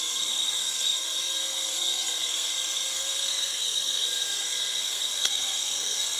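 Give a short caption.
Toy RC helicopter's small electric motor and rotor running with a steady high-pitched whine.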